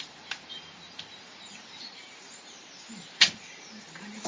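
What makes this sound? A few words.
squeegee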